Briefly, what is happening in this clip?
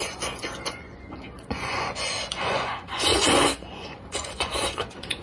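Close-miked eating of spicy noodles: chewing with repeated short, loud slurps.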